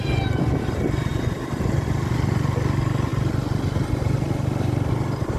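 Motorcycle engine running at a steady speed while riding, a constant low hum under road noise.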